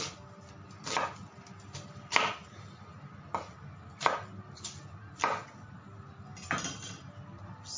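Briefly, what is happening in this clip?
A kitchen knife slicing an onion on a wooden cutting board.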